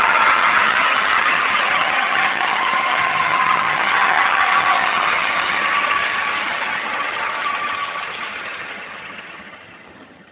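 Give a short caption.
Arena crowd applauding.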